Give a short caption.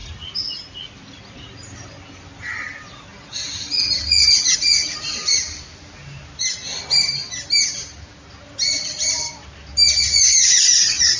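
Birds chirping: bursts of quick, high notes repeated phrase after phrase, with short pauses between the bursts.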